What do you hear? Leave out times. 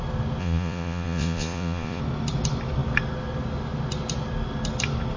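Clicks from a computer mouse and keyboard: about a dozen short, sharp clicks, many in quick pairs, over a steady low hum.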